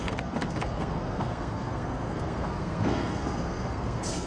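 Steady outdoor city rumble, with short clicks and rustles from a small shoulder-mounted camera being handled on a jacket.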